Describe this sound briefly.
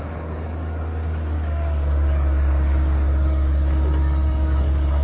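Kobelco hydraulic excavator's diesel engine running under load as it digs, its note swelling and easing as the arm and bucket work, with a whining tone that comes and goes.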